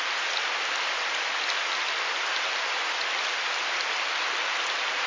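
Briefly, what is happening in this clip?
Steady rush of river water running over rocks.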